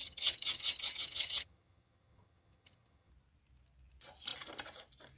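Scratchy clicking and rustling of hands working a plastic computer-fan frame and a hot glue gun during hot-glue reassembly. The sound stops dead about two seconds in, there is one lone click in the gap, and the scratchy clicks resume near the end.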